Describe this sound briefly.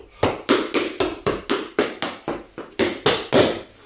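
Tap shoes' metal taps striking a hard floor: about two dozen sharp clicks in quick, uneven rhythmic runs, a tap combination of shuffles, riffs and stamps.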